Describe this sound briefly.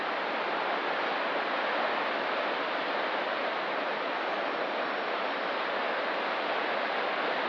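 Ocean surf washing steadily against a rocky coast, an even hiss of waves with no single break standing out.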